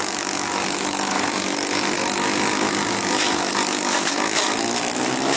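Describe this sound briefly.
Twin propeller motors of a radio-controlled Canadair CL-415 model seaplane running steadily.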